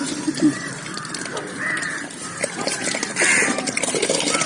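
Crows cawing, a few harsh calls with the loudest about two and three and a half seconds in, over faint background voices.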